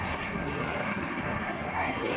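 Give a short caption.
Busy market background: several people talking at once, no one voice clear, over a steady general hubbub.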